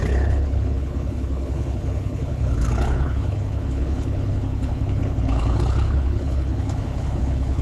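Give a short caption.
Steady low rumble of a catamaran speed ferry's engines running alongside the pier, its propellers churning the water at the sterns.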